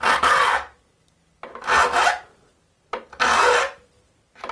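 Steel saw file rasping across the steel teeth of a rip saw, four separate push strokes about a second and a half apart with near silence between. The teeth are being sharpened at one pass per tooth, with the file held square to the saw plate.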